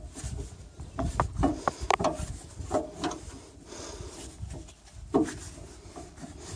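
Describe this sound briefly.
Irregular metal clanks, knocks and scraping from a plough's hitch linkage being worked and tightened by hand, with short creaks in between.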